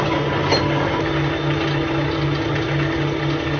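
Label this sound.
machine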